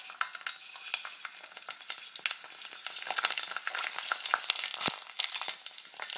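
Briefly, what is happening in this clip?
Pork skin deep-frying in hot oil, puffing into pork rinds.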